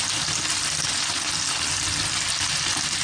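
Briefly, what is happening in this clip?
Cooking fat melting and sizzling in a hot wok.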